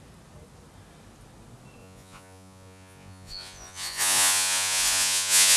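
Aluminium foil being pulled off its roll and crinkling, a loud rustle that starts about three and a half seconds in after a quiet stretch.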